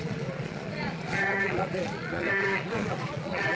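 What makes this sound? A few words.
motorcycle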